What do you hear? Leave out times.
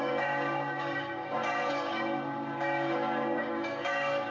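Several church bells in a bell tower ringing together.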